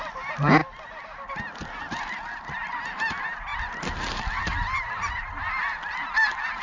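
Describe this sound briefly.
Large flocks of geese calling overhead, a dense, continuous chorus of many overlapping calls.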